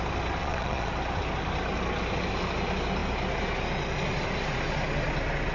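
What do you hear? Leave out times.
Diesel truck engine idling with a steady low hum.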